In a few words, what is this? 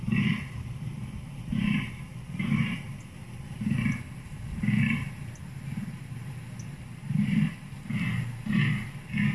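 deer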